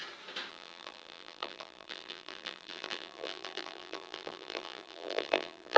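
Wooden spatula stirring and scraping thick ragi and rice flour dough around a ceramic-coated pan, a run of irregular scrapes and knocks, loudest about five seconds in. The flour is being worked into boiling jaggery syrup so it cooks without lumps.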